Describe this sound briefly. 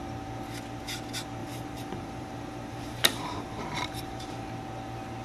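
Wooden ping pong paddle blade and handle pieces handled on a wooden workbench.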